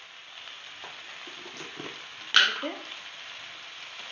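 Macaroni and tomato masala sizzling steadily in a large aluminium pan as it cooks, with one sharp metallic clink a little past halfway.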